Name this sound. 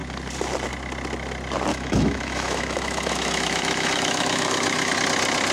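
diesel engine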